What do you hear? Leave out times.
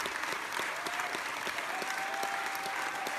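Concert audience applauding, many hands clapping steadily with some cheering voices over it.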